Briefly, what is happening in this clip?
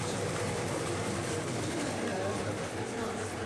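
Indistinct chatter of several people in a room, with an electric sewing machine stitching and its motor humming steadily underneath.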